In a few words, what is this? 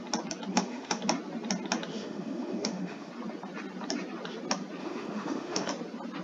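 stylus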